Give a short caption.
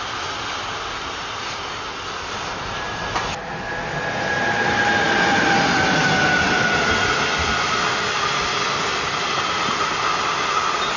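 Electric-hauled container freight train rolling past: a steady rumble of wheels on rail with high whining tones sliding slowly down in pitch.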